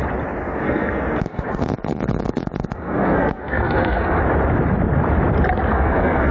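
Sea water sloshing and splashing around a camera held at the surface while swimming through choppy water, with a run of sharp crackles about one and a half to three seconds in.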